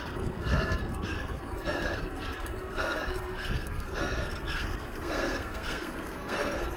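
A cyclist breathing hard and fast in rhythmic puffs, about two breaths a second, from the effort of a steep uphill climb on an electric bicycle.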